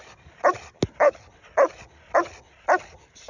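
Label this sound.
dog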